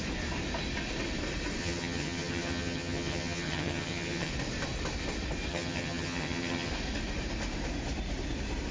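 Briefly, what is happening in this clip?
Freight cars of a CSX manifest train, tank cars and boxcars, rolling past close by, their wheels clacking steadily over the rail joints.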